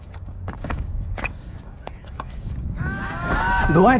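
Footsteps and a low wind rumble on a helmet-mounted camera microphone, with a few sharp clicks. About three seconds in, a player's loud shouted call starts.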